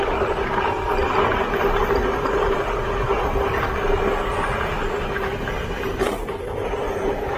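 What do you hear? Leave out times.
Mountain bike running fast downhill on a paved road.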